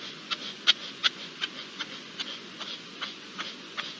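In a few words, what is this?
bird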